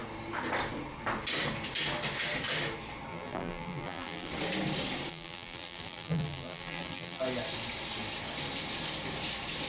Euclid Ave. Apt A, Boulder, CO - Whatevs
just hangin out